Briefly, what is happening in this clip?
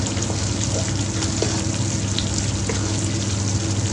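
Wheat flour and ground gond (edible gum) frying in hot ghee in a steel kadhai, sizzling steadily with faint scattered ticks as it is stirred with a ladle; the gum is puffing up inside the roasting flour. A low steady hum runs underneath.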